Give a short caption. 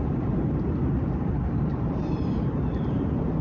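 Birds calling outdoors.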